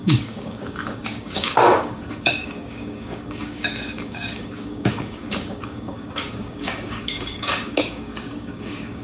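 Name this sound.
cutlery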